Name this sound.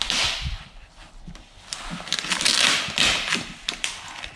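vinyl film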